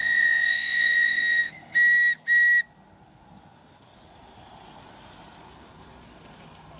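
Model steam locomotive's whistle: one long blast of about two seconds, then two short toots, a steady high tone with a hiss over it.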